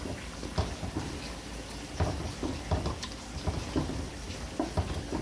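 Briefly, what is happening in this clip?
Spatula stirring a thick chicken and daal curry in a large aluminium pot: irregular soft knocks and scrapes of the spatula against the pot, with the wet sauce squelching, over a steady low hiss.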